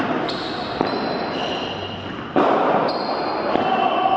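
Padel ball being struck by rackets and bouncing in a reverberant indoor court: a series of sharp knocks, about six in the few seconds, some followed by a brief high ringing.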